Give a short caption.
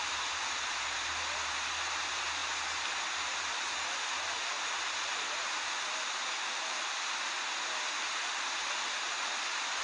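Rushing water pouring over a waterfall, a steady, even rush that does not change.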